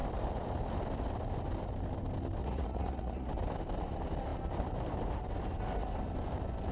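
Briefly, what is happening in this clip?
Harley-Davidson touring motorcycle cruising at a steady speed, its engine running under a constant rush of wind and road noise.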